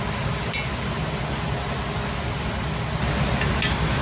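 Steady low background hum, like a fan or air conditioning, with two short sharp clicks, one about a second in and one near the end.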